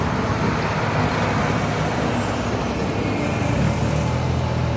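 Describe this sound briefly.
Classic car engines running at low revs as cars roll slowly in, a steady low exhaust note with small rises and falls.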